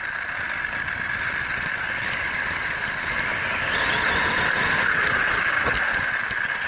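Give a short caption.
Vaterra Twin Hammers 1/10-scale radio-controlled rock racer driving over dirt and gravel, heard from a camera mounted on its body.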